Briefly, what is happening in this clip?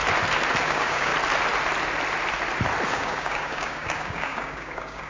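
An audience in a lecture hall applauding.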